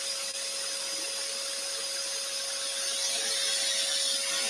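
Scroll saw running steadily, its blade cutting through a wooden board fed in by hand.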